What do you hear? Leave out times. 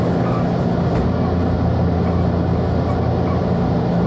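Interior running noise of a JR Kyushu 883 series limited express car at speed: a steady rumble of wheels on the rails with a low, even hum, heard from inside the passenger cabin.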